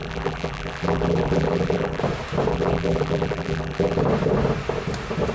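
Dry-erase marker drawing on a whiteboard: an irregular run of short taps and strokes as small stick figures are drawn.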